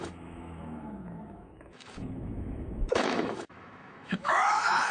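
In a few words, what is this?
roar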